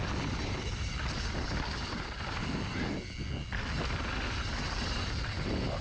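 Mountain bike descending a dirt trail at speed, heard through an action camera's microphone: steady wind rush over the mic, with tyres rolling and crunching over loose dirt and stones and the bike rattling over the bumps.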